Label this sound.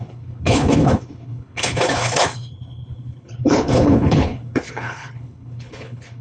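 dishes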